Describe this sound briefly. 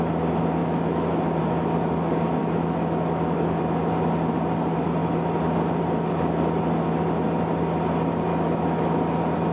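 Saab 340B's turboprop engines and propellers droning inside the cabin on descent: a steady deep hum with a couple of steady higher tones over an even rushing noise, unchanging throughout.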